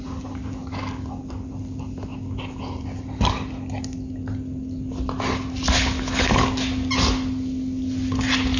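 Golden retriever chewing and mouthing a flexible rubber puzzle cube toy with tennis balls inside, with short knocks and rustles as the toy is worked over the floor. A sharp knock comes about three and a half seconds in and the loudest cluster around six to seven seconds in, over a steady low hum.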